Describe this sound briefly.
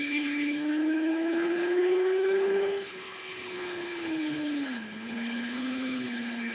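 2008 Yamaha R1 inline-four sportbike engine at high revs on track.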